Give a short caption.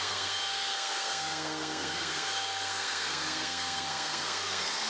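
Electric blower powering a homemade hovercraft, running at full power with a steady loud whirring rush of air and a faint high whine.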